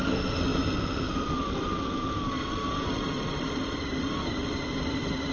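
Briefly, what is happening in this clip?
Onboard sound of a Honda Gold Wing motorcycle under way: a steady engine drone mixed with wind and road noise.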